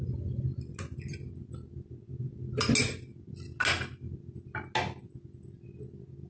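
Small glass bowls and a spoon clinking on a countertop as spice bowls are handled: a couple of light taps about a second in, then three sharper clinks about a second apart, the first the loudest. A faint steady low hum runs underneath.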